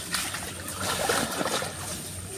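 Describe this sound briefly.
Feet wading through shallow muddy ditch water: irregular sloshing and splashing.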